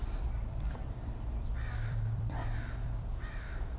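A few faint bird calls, short and spaced, about one and a half seconds in and again near the end, over a low steady hum.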